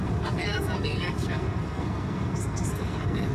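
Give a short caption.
Steady road and engine noise inside the cabin of a moving car, a constant low rumble.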